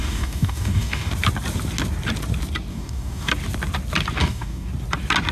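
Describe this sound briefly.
Two mule deer bucks fighting in the rut with antlers locked: irregular clicks and clacks of antler on antler, with hooves scuffling through dry grass and brush.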